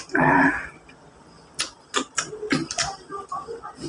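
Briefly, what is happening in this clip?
Close-up eating sounds of a boiled mud crab picked apart by hand: many short sharp clicks and cracks of shell and lip-smacks.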